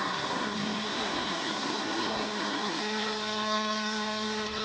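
Small electric food chopper running at a steady pitch, grinding cookies into fine crumbs.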